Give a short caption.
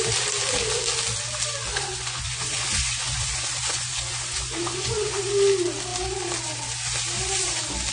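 Hot dogs sizzling in oil in a nonstick frying pan, with a spatula pushing them around the pan.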